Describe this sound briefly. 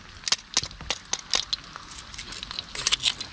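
Pork hocks deep-frying in hot oil in a wok, crackling and spattering in many short, irregular pops over a light sizzle.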